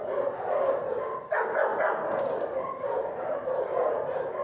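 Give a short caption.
Shelter dogs barking and yipping continuously in a kennel block, many overlapping barks forming a steady din.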